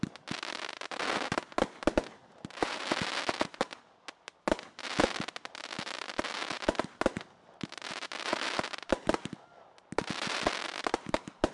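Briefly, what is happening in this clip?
Aerial fireworks in a grand finale barrage.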